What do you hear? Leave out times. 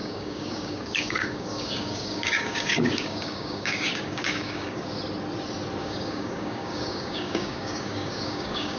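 Eggs being cracked and broken open over a stainless steel mixing bowl of flour: a series of sharp taps and shell cracks, scattered through and sometimes in quick clusters.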